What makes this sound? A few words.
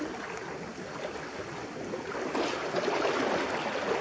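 waves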